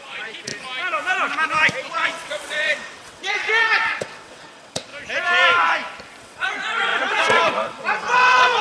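Footballers shouting and calling to each other across the pitch, several distant voices coming and going in short calls, with a few sharp knocks, the clearest about halfway through.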